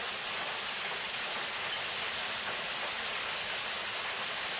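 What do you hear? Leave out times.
Hailstorm.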